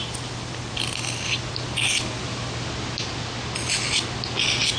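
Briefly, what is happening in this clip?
Flexcut Detail knife paring thin shavings off a basswood carving: a series of faint, short, irregular slicing strokes, each a brief high scrape, as the hard edges are rounded off.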